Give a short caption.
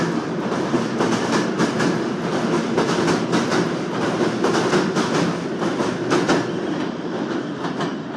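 R160 subway train pulling out of an elevated station. It starts with a steady hum and a rising electric propulsion whine.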